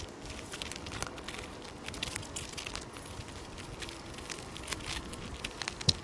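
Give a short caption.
A 700x28 Goodyear Eagle F1 Super Sport tyre being worked by hand onto a XeNTiS Mark3 SL carbon rim: scattered small clicks and rubbing of rubber against the rim.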